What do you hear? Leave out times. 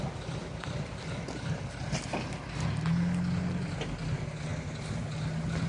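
Diesel engines running during a rope recovery from mud, the Land Rover 90 towing the stuck DAF army truck.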